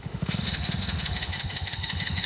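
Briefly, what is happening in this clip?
A 125cc dirt bike's single-cylinder engine runs at idle.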